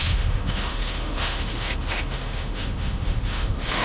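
Paintbrush strokes scrubbing thick wax-oil underseal onto a car's metal underbody: a rough rasp, repeated irregularly a little under once every half second.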